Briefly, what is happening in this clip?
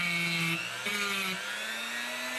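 Small hand-held rotary tool spinning a brass wire wheel, scrubbing the solder mask off a copper trace on a circuit board. The motor's whine keeps sagging and recovering in pitch as the wheel is pressed into the board, over a continuous scratchy grinding hiss.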